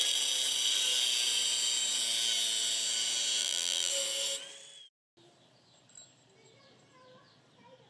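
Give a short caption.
Abrasive cut-off disc on a power tool cutting through a metal threaded rod.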